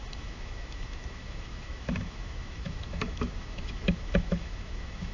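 Small sparrows pecking spilled seed off a wooden surface close to the microphone: a scatter of light clicks and taps between about two and five seconds in, over near silence.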